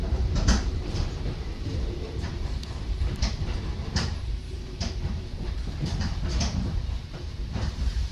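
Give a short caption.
Hakone Tozan Railway electric train running, heard from the front of the car: a steady low rumble with irregular clicks of the steel wheels over rail joints.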